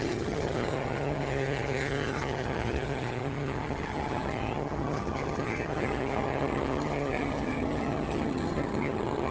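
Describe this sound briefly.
A pack of late model stock cars' V8 engines running hard around a short oval, loud and continuous.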